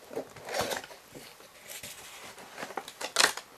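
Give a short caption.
Handling noise from a cardboard display box with a clear plastic window being moved and tilted: irregular crinkles and sharp clicks.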